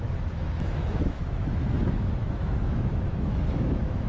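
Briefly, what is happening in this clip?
Wind buffeting the microphone of a camera worn by a cyclist riding through city traffic, a steady low rumble of air and road noise.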